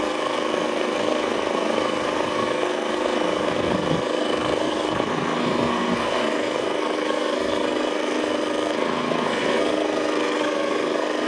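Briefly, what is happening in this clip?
Small engine of a hydraulic well-pulling rig running steadily.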